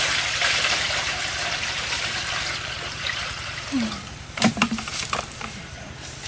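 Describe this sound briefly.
Water running and splashing steadily.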